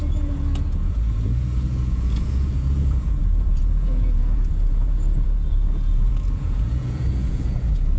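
Steady low rumble of a car's engine and tyres heard from inside the cabin while driving, a little louder from about three seconds in.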